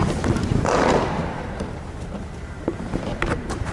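Handling noise on a glider's fin and rear fuselage as the fin is pushed by hand and a man leans against the fuselage: a few scattered sharp clicks and a brief rustle about a second in.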